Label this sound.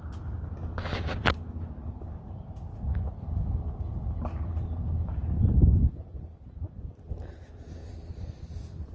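wind noise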